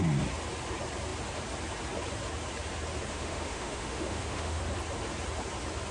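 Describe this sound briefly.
Steady splashing rush of a backyard pool's rock waterfall.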